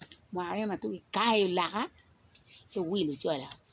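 A woman speaking in two short stretches, over a steady high-pitched insect chorus that carries on through the pauses.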